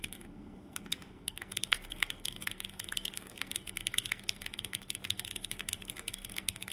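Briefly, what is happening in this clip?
Fast, continuous typing on a TGR x Singakbd Unikorn mechanical keyboard: lubed Cherry MX Black linear switches with films, an aluminium plate in a drop-in o-ring mount, and GMK keycaps.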